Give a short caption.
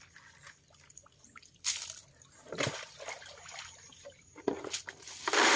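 Water sloshing and splashing as freshwater snails are rinsed by hand in a plastic basin and tipped into a plastic colander, with scattered sharp knocks.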